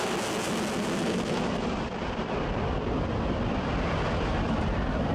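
F-35C Lightning II's single F135 afterburning turbofan at high power as the jet banks overhead: a loud, steady rushing rumble of jet noise with a deep low end and hiss on top.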